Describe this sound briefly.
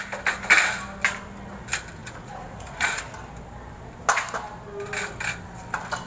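Irregular sharp clicks and light metallic clatter of sheet-metal box-type fluorescent fixture housings and parts being handled and fitted together.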